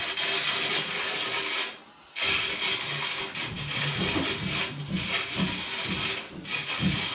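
Metal hand-cranked coffee mill grinding roasted coffee beans: a dense, steady grinding rattle that stops for a moment about two seconds in, then carries on.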